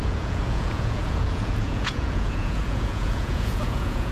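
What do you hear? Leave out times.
City street ambience: a steady low rumble of road traffic.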